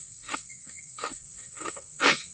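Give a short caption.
Insects chirring steadily at a high pitch. A few short sharp knocks and snaps cut through.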